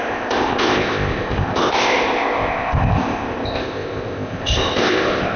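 Squash rally: the rubber squash ball struck by rackets and smacking off the court walls, sharp cracks that come in close pairs a few tenths of a second apart and ring on in the hard-walled court.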